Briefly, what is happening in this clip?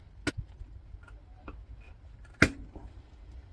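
Irregular sharp metallic clicks and knocks of hand tools (pliers and a screwdriver) working at the brass valve head of a CO2 fire extinguisher, prising at it to free the steel handle.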